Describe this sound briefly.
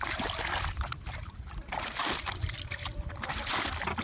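Muddy water bailed with a plastic bucket: repeated scoops and splashing pours at irregular intervals, with sloshing in between.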